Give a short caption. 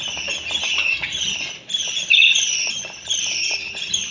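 A flock of budgerigars chirping and chattering without pause while feeding together at a food bowl.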